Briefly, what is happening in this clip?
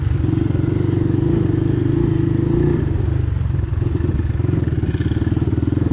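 All-terrain vehicle engines running steadily at trail-cruising speed.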